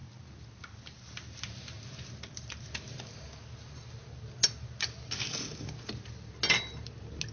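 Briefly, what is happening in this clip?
Wood fire in a chulha crackling and popping under a griddle, with irregular sharp snaps over a steady low rumble of flame.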